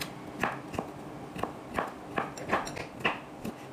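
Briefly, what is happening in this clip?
Kitchen knife dicing soft young coconut meat on a wooden cutting board.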